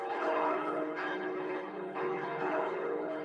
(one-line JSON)
{"title": "Marché, Bourgueil, France - Brocante bells", "date": "2014-08-03 11:33:00", "description": "During the brocante (second hand/antiques) market in Bourgueil the church started tolling this tune. At first I stood outside the church and then walked under the covered market place, where you can hear brief sounds of people's conversations.\nRecorded with ZOOM-H1, edited with Audacity's high-pass filter to reduce wind noise.", "latitude": "47.28", "longitude": "0.17", "altitude": "47", "timezone": "Europe/Paris"}